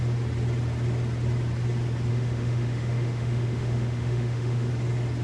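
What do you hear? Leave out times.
1997 Hampton Bay Rockport ceiling fan motor running at a reduced remote speed with its pull chain on medium. It gives a steady low hum and buzz over the whoosh of the blades. The buzz is the sign of the motor trying to reach full speed with too little capacitance, the same effect as a failing capacitor.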